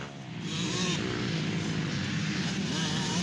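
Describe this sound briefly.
Motocross dirt bike engines revving on the track, their pitch rising and falling with the throttle.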